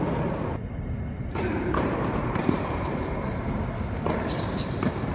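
Tennis balls bouncing on a hard indoor court, a few scattered thuds that ring in the large hall, with voices in the background.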